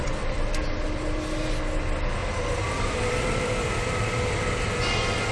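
Scania R420 truck's diesel engine running at low speed, heard from inside the cab as a steady low rumble with a faint hum.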